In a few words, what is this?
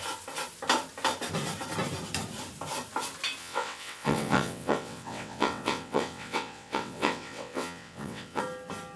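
cookware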